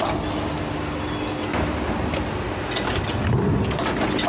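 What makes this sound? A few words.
stamping press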